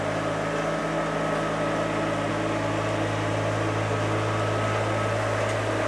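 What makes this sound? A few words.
road roller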